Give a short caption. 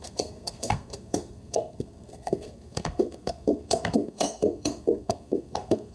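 A small plastic squeeze bottle of glitter glue being squeezed by hand, the thick glue spluttering out with irregular short, sharp pops and clicks.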